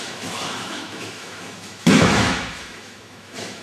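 A person's body landing on a thin mat over a hard floor as they are thrown: one heavy thud about two seconds in, fading over about a second.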